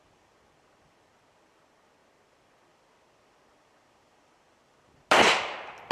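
A single shot from a .380 Auto pistol about five seconds in, a sharp crack that dies away in a short echo; before it only faint outdoor background.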